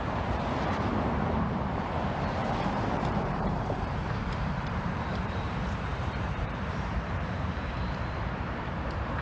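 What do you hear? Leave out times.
Steady road traffic noise from passing cars, an even rushing sound with no single event standing out.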